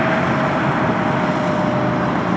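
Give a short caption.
1992 American LaFrance fire engine pulling away on an emergency call, with a steady rush of engine and road noise.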